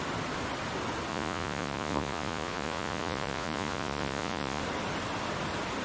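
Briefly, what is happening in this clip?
Shallow mountain stream rushing over boulders and small cascades in a steady, even wash of water noise.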